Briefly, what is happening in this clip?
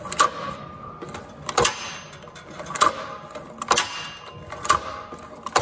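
Cowboy Outlaw hand-operated needle-feed sewing machine stitching through a thick stack of leather, one stitch at a time.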